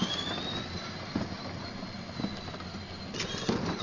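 Electric drive motor of a child's ride-on toy car (Tesla Model S replica) running as the car moves, a steady high whine that has just finished rising, over the rumble of its plastic wheels rolling on concrete. A few sharp clicks come about three and a half seconds in.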